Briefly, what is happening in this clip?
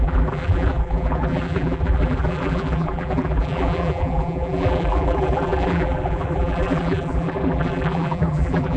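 Freight train cars rolling directly over a microphone set between the rails: a loud, unbroken rumble and rush of air, with frequent sharp clacks as the wheelsets pass over the rails.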